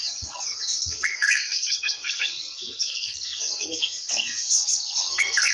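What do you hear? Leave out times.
A chorus of many small birds chirping and twittering together in an aviary: a dense, continuous high chatter.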